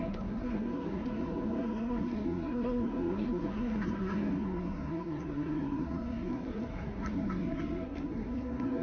Viña del Mar, Valparaíso, Chile - Tsonami sound performance at laguna Sausalito
Viña del Mar, laguna Sausalito, sound performance for 16 instruments on pedal boats, by Carrera de Música UV and Tsonami artists
(Sony PCM D50, DPA4060)
6 December 2015, 19:30